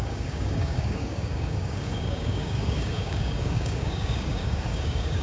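Steady low rumble of motorbike and street traffic, heard from a moving motorbike.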